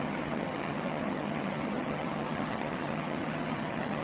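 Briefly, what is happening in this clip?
River water pouring over a low weir and churning in white water below it: a steady, even rush that does not change.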